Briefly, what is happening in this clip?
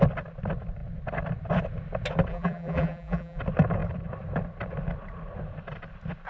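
Wind buffeting a handheld camera's microphone in gusts, a rough rumbling noise with irregular knocks and handling bumps.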